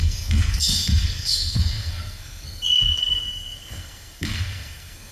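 Basketball dribbled on a hardwood gym floor, several quick bounces about half a second apart, with sneakers squeaking on the court about two and a half seconds in. A single louder thud of the ball hitting the floor comes near the end.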